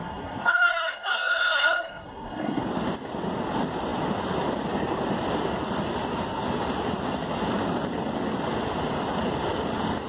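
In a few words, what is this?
train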